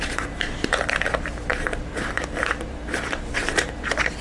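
Mustard seeds shaken out of a small glass spice jar: a run of irregular small clicks and rattles, a few to the second.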